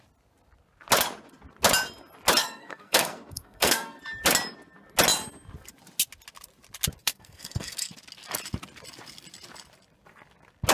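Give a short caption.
Competition gunfire.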